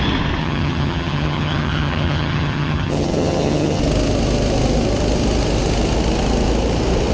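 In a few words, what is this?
go-kart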